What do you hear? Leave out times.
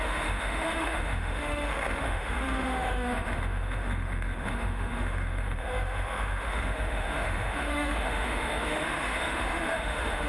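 Race car engine heard onboard at racing speed, its revs climbing along the straights and dropping back into each turn, over and over, with a steady rushing noise underneath.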